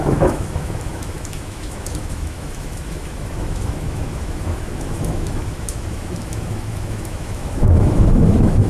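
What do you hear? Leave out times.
Steady rain falling, with thunder.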